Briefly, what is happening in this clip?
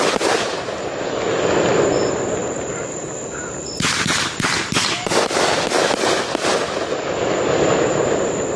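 Consumer firework cakes firing.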